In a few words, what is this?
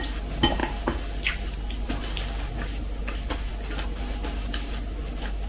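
spoon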